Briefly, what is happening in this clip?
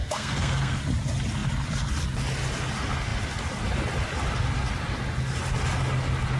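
Small waves washing onto a sandy beach.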